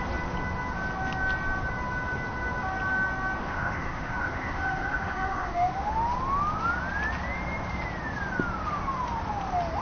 Ambient (sirens)
Sirens far away